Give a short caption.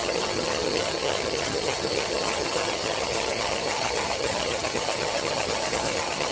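Electric hand mixer running steadily at speed, its beaters whipping heavy cream to a firm consistency, with a steady high motor whine.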